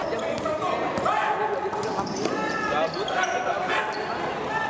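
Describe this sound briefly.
A basketball being dribbled on an indoor court during live play, with players' and bench voices calling out, echoing in a large sports hall.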